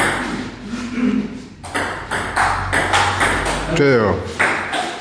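Table tennis rally: a ball clicking sharply off paddles and the table in a quick, uneven run of hits. A voice calls out "Ok" about four seconds in, the loudest sound.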